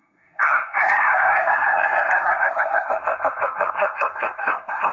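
Rooster crowing: one very long crow that starts about half a second in and is held to the end, with a fast, even warble running through it.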